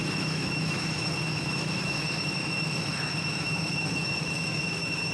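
Steady low background drone like a distant engine, easing slightly about half a second in, under a constant high-pitched buzz.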